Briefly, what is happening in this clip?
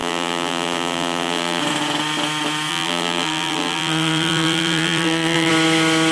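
Hirobo Shuttle RC helicopter's small two-stroke nitro glow engine running with its rotor turning.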